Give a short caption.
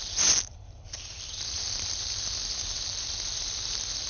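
Water from a garden hose splashing against a Rottweiler's mouth as it snaps at the stream.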